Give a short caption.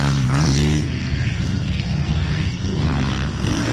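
Motocross bike engines revving hard as riders pass on the track.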